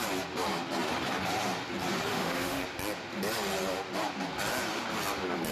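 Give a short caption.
Small car and motorcycle engines running hard as they circle the wooden wall of a Well of Death drum, their pitch rising and falling over and over, with frequent sharp clicks.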